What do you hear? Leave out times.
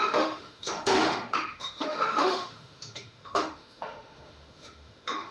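A spatula scraping and knocking against the inside of an aluminium pressure cooker as chunks of banda and onion are stirred with salt and masala.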